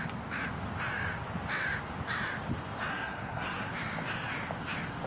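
A bird calling over and over, short harsh calls at about two a second.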